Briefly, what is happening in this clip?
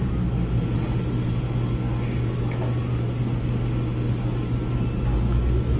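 Steady low background hum with a faint hiss over it.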